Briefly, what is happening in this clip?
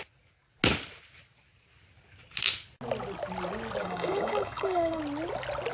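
Dry branches chopped with a hatchet and snapped by hand.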